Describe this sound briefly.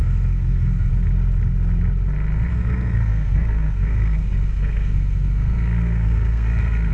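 Yamaha WaveRunner personal watercraft engine, heard from on board, running steadily at cruising speed with no big changes in pitch.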